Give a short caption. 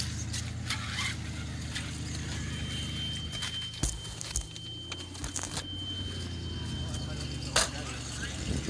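SUV engine idling steadily, with scattered knocks and clunks.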